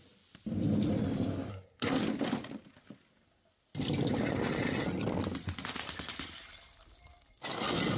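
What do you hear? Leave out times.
A run of bottles and jars dropped from a height smashing on a board and paving.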